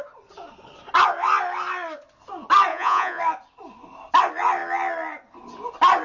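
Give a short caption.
Little dog giving its unusual, funny bark.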